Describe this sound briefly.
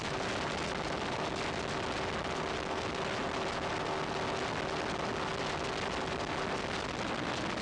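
Inboard V8 engine of a wooden runabout boat running steadily under way, with heavy wind buffeting the microphone.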